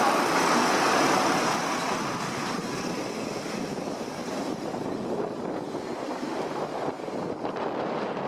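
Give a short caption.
Steady city traffic noise with a vehicle engine running close by, heard from the upper deck of a tram.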